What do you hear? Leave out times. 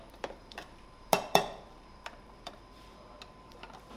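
Metal tongs and a spatula clicking, knocking and scraping against round metal künefe pans on gas burners, with a faint sizzle of the künefe frying.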